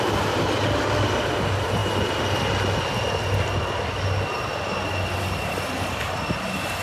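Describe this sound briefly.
A formation of HAL Dhruv helicopters of the Sarang display team flying past, their rotors making a continuous low chop with a faint high whine.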